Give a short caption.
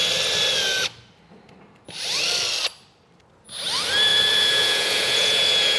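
Cordless drill with an 1/8-inch bit drilling pilot holes into a wooden wall stud.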